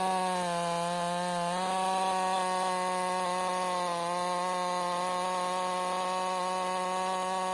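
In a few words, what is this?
chainsaw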